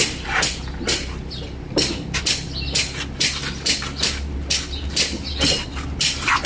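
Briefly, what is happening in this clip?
Mason's trowel clicking and clinking against concrete hollow blocks and mortar as a block wall is laid.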